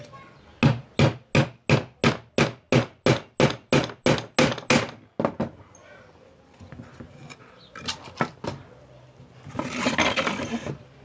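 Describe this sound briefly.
A hammer driving small nails into pallet-wood slats.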